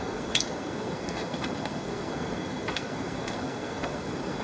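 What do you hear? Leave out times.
Scattered light clicks and taps from hands handling the plastic case and motherboard of an HP G60 laptop during disassembly.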